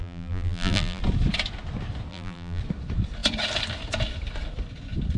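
Wind buffeting the microphone with a steady low rumble. A few sharp knocks about half a second in, then a short clattering splash in the metal pot of live crabs near the middle.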